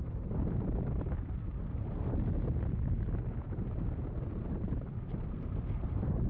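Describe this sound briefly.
Loud, steady buffeting of the airflow on the microphone of a harness-mounted GoPro during paraglider flight: a deep rumble of wind noise, swelling and easing a little.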